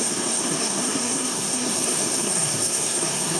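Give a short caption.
Propane torch burning with a steady hiss, held at the flame between heats while brazing with silver solder.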